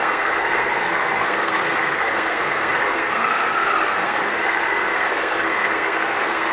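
Small electric motor of a mini pottery wheel running at a steady speed, a constant whir with a low hum under it.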